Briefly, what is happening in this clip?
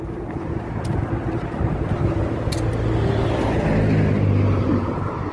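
A car passing by on the road.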